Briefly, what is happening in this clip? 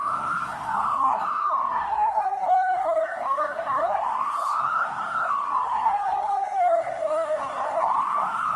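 Several emergency-vehicle sirens wail at once and out of step, each rising quickly and falling slowly, with a faster yelping siren running beneath them.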